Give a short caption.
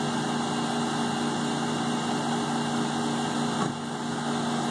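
A machine running steadily nearby: a constant mechanical hum with a few fixed low tones that does not change.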